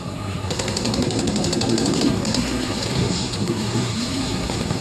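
Airsoft electric gun firing full-auto: a long burst of rapid, even ticking that starts about a second in and stops after about three seconds.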